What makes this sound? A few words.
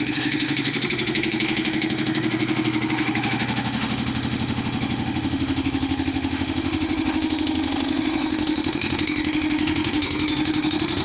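engine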